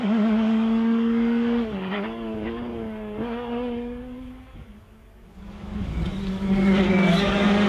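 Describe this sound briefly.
Rally cars at full throttle on a tarmac special stage, passing one after another. Engine notes climb through the gears and drop when the driver lifts, with a few sharp pops and some tyre noise in the corners.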